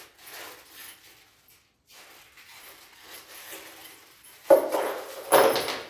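A plastic bag of small metal door fittings rustling as it is torn open, then the metal pieces tipped out and clattering and jingling in two loud spills about four and a half seconds in.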